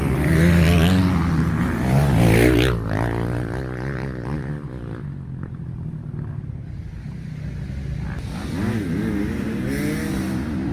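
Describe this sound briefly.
Several motocross dirt bikes revving and changing pitch as they ride the track and pass one after another.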